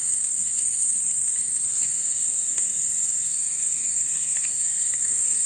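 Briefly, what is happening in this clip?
A steady high-pitched insect chorus of forest crickets or cicadas drones throughout.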